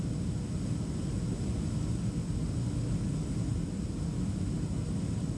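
Steady cabin noise inside a Boeing 737-800 on approach: a constant low rumble of airflow and its CFM56 jet engines, with faint steady whines above it.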